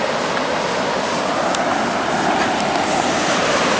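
Wide river waterfall pouring over rock ledges: a steady, even rush of white water.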